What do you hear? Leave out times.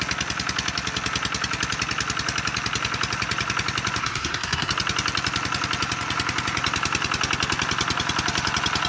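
Công nông farm truck's single-cylinder diesel engine running steadily with a fast, even beat, growing gradually louder.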